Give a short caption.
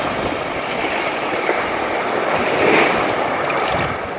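Small surf washing up onto a sandy beach.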